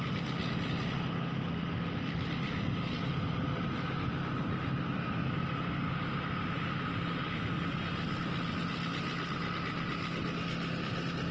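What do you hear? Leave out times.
Kaset Pattana 'Ngoen Mee' rice combine harvester running under load while it cuts lodged, waterlogged rice. The engine and threshing machinery make a steady drone with a constant hum, which fades slightly as the machine moves away.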